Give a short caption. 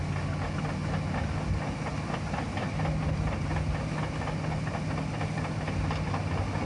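Fiat Kobelco EX355 crawler excavator's diesel engine running steadily with a constant low hum.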